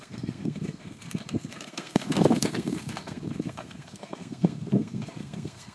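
Hoofbeats of a horse cantering on soft sand footing, a run of dull irregular strikes, with one louder sound about two seconds in.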